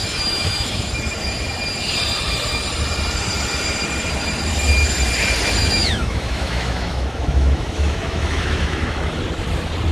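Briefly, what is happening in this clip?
City street traffic.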